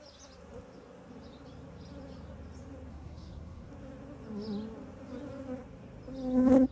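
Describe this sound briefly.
Honeybees buzzing around an opened hive, a steady hum, with short high chirps scattered throughout.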